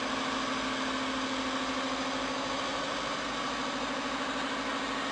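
Hydraulic power unit of a semi-automatic rubber press, its electric motor and pump running with a steady hum.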